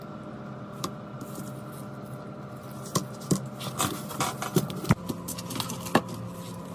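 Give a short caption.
Light clicks and taps of small phone parts being handled: the logic board and flex cables of opened Huawei Mate 30 Pro phones.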